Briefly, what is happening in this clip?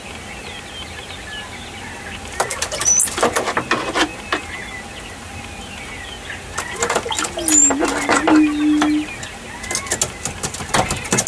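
Greater prairie chickens displaying on a lek.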